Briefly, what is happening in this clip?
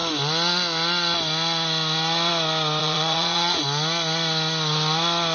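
Chainsaw running at high revs while cutting through timber.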